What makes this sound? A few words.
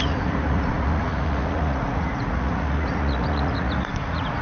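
golf putter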